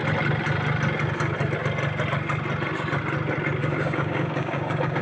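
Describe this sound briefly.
Yamaha F1ZR's two-stroke single-cylinder engine idling steadily as it is warmed up.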